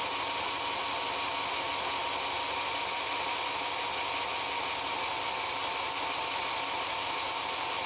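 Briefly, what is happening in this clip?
Bachmann 2-4-2T Lyn large-scale model steam locomotive's electric motor and gears whirring as it runs at speed on test rollers.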